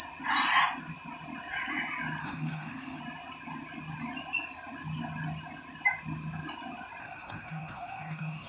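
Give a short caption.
Insects chirping in long, rapidly pulsed high trills, repeated over and over with short gaps between them.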